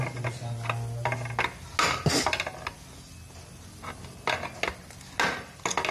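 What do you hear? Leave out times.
Adjustable steel wrench clinking and tapping against the metal fittings of a fuel pump as the fittings are tightened: an irregular string of sharp metallic clicks, a few of them loud.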